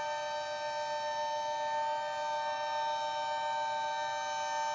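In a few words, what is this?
siren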